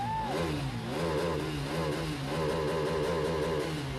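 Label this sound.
motorcycle engine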